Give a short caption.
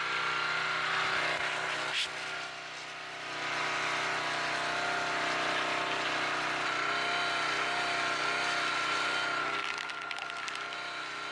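Briggs & Stratton overhead-valve small engine, swapped from a pressure washer onto a log splitter, running steadily at constant speed and driving the splitter's hydraulic pump, with a steady high whine over the engine note and a couple of brief dips in level.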